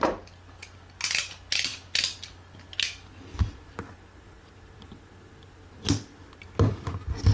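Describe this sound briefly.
Plastic seal being cut and torn off a sealed cardboard box and crinkled.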